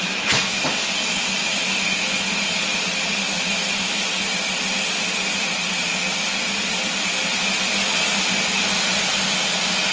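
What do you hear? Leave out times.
BR Standard Class 4MT 2-6-0 steam locomotive moving slowly, with a steady hiss of steam and a low steady hum.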